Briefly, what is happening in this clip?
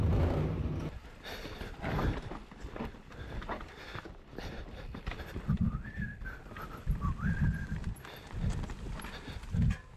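Mountain bike riding fast down a dirt singletrack: tyres rumbling over the ground with frequent knocks and thuds as the bike hits roots and stones.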